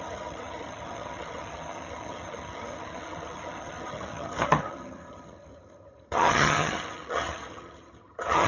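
3D-printed centrifugal compressor wheel on a 540 brushed electric motor, running at 3 V with a steady whine as it blows up a plastic bag. About four seconds in there is a click and the sound dies away. Near the end come two short, louder rushes of air and whine as it runs on 7.4 V.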